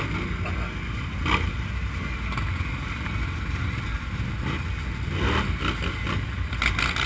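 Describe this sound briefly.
ATV and side-by-side engines idling together at close range, a steady low rumble.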